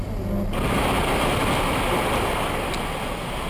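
Car on a wet road, heard from inside the cabin: a low engine hum at first, then a loud, steady rushing hiss that sets in suddenly about half a second in and holds.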